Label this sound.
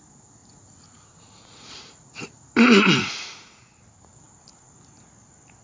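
insects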